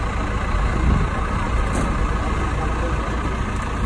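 A steady low rumble with a hiss over it, and faint voices in the background.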